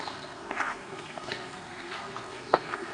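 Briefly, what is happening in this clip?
A spatula stirring a thick, freshly spiced masala gravy in a nonstick pan, giving soft, irregular scraping and squelching strokes.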